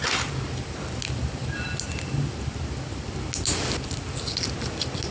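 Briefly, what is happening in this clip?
Sharp clicks and snaps, scattered and sometimes in quick runs, from hands working slime and small plastic cosmetic containers.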